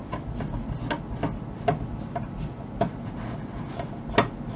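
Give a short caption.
Phillips screwdriver backing a small screw out of a network video recorder's case: a string of light, sharp clicks at irregular spacing as the driver turns in the screw head, a few of them louder.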